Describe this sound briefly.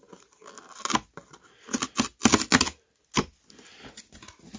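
Cardboard toy box being pried open by hand: sharp tearing and crackling as the glued flap tabs pull apart, in several separate bursts with cardboard handling rustle between them.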